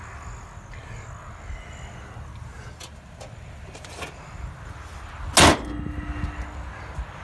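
The hood of a 1965 Buick Riviera slammed shut once, about five and a half seconds in: a single loud metal bang with a short ring after it.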